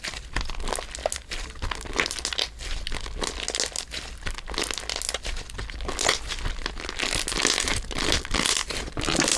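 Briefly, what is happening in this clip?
Thick yellow slime with small beads mixed in, stretched, pulled apart and pressed by hand, giving irregular crackling and tearing sounds.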